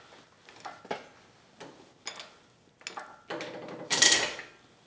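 Wooden miter joint with a cross-grain spline being loaded to failure in a test rig: a series of small clicks and creaks, then a louder sharp crack a little after four seconds in as the joint gives way.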